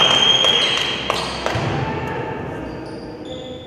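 A referee's whistle blown once for about a second over gym crowd noise, then a couple of basketball bounces on the court floor and brief high squeaks near the end as the crowd noise fades.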